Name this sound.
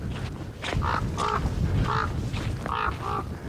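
bird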